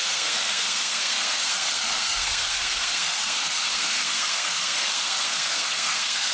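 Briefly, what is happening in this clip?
A cascading mountain waterfall spilling down stepped rock, making a steady, even rush of water.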